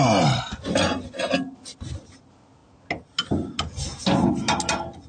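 Metal tools clanking and scraping as a lock-ring tool is set on a truck's fuel pump lock ring. From about four seconds in, a ratchet on a long extension clicks rapidly as the ring is tightened.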